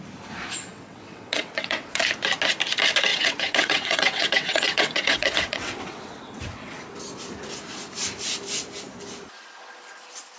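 A spoon stirring and scraping quickly inside a plastic tub, a dense run of clicks and scrapes lasting about four seconds. After that come softer swishing strokes of a paintbrush laying stain onto a wooden tabletop.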